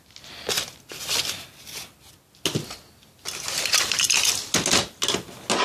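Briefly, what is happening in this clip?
Small die-cast toy cars and plastic storage drawers being handled.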